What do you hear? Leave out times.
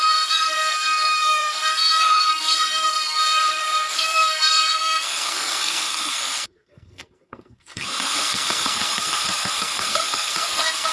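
Electric plunge router running at full speed with a steady high whine as it cuts along a wooden cabinet door frame.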